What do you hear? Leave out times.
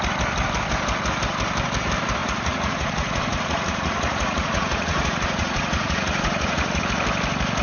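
Small engine of an antique steel-wheeled garden tractor running steadily with a regular firing beat as the tractor is driven.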